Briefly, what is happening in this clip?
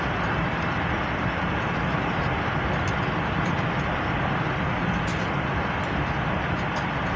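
Passenger train running at speed, heard from inside the carriage: a steady rumble of wheels on rails.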